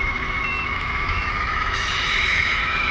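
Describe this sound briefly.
RC semi-truck backing up with its reversing alarm beeping.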